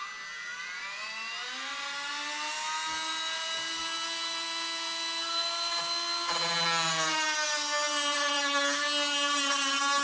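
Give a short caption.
Cordless rotary tool with a cut-off wheel spinning up to a steady high whine, cutting a black tool-cart trim strip.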